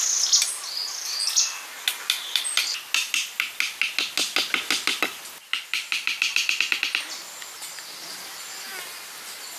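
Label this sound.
bird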